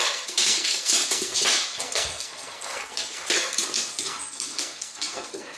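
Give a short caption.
Two boxer dogs playing rough over a soccer ball: dog vocal noises mixed with scuffling and knocks on a hardwood floor.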